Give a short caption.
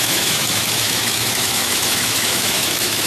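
Märklin H0 model trains running on metal M-track: a steady rattling of wheels over the rails, with a steady low hum.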